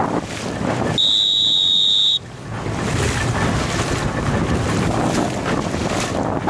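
Wind buffeting the microphone over choppy sea water. A loud, steady, high-pitched beep is the loudest sound, lasting a little over a second, starting about a second in.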